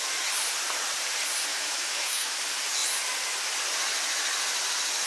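Steady outdoor hiss with five short, very high-pitched chirps about once a second, then a pause and one longer chirp near the end.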